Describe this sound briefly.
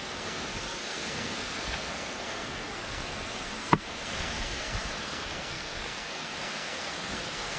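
Steady rush of a waterfall, an even hiss of falling water.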